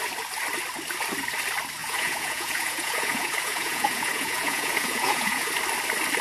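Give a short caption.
Running water, a steady flow with splashing and trickling.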